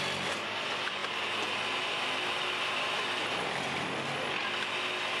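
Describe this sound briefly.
Electromatic Tamper Mark II track tamper at work: its engine running while the tamping tines vibrate down in the ballast, a loud steady mechanical din.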